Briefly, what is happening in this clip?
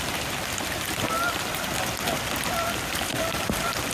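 Rain dripping on leaves in a wet wood, with a steady wash of running water and scattered sharp drips.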